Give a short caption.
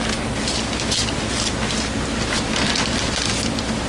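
Silicone basting brush dabbing and spreading a sticky seasoning sauce over flattened deodeok roots on parchment paper.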